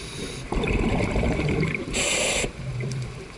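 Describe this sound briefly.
Scuba diver breathing through a regulator underwater.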